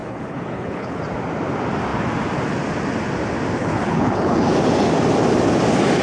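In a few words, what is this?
surf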